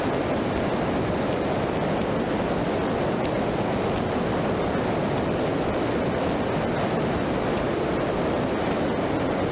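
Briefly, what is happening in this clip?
Powerboat running at speed: an even, unbroken roar of its engines mixed with water rushing past the hull.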